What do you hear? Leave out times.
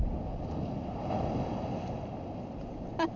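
Ocean swell spilling through a gap in the rocks and washing into a shallow tidal pool, with wind on the microphone.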